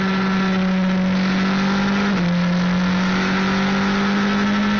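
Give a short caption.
Motorcycle engine at high revs recorded onboard at speed, a steady drone that rises slowly in pitch over a rush of wind noise.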